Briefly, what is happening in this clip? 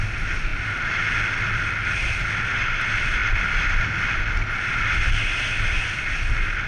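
Mountain bike descending a rough dirt trail at speed, heard from a helmet-mounted GoPro: wind buffeting the microphone as a steady rumble, with tyres and bike rattling over the ground.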